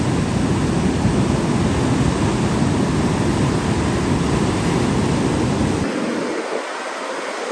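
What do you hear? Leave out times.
Tidal rapids rushing through a narrow channel, with a standing wave breaking in whitewater, heard as a steady roar of water mixed with wind rumbling on the microphone.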